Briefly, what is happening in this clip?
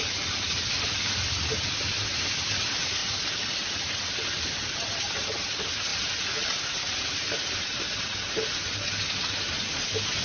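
Sardines frying on medium flame in a nonstick pan, in a little coconut oil and the fat rendering out of the fish, with a steady sizzle. Light scrapes and taps come from a fork and a wooden spatula as the fish are turned over.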